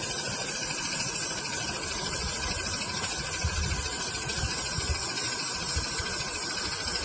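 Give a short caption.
Garden-railway model steam locomotive running with a train of wagons, giving a steady hiss.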